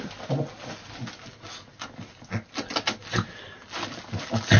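Wrapping paper crinkling and tearing as a shih tzu paws and bites at a torn present, in scattered short rustles, the loudest about four and a half seconds in.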